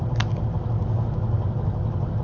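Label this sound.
background hum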